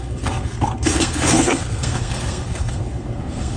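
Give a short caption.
Car interior handling noise.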